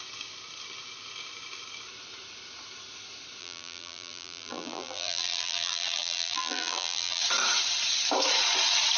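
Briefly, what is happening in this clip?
Mushrooms and onions frying in a steel kadhai.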